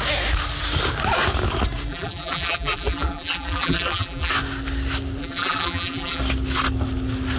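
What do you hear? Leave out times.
Scattered clicks, knocks and rustling as hands work on the mini bike and brush the phone close to the microphone, over a faint steady hum.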